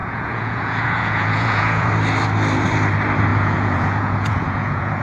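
Brushless electric motor and 11x7 propeller of a hand-built RC glider in flight, running steadily, growing louder about half a second in and easing off towards the end.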